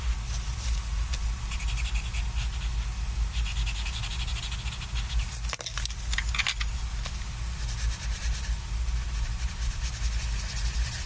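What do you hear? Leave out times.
Coloured pencil scratching on sketchbook paper in quick, repeated back-and-forth shading strokes, close to the microphone.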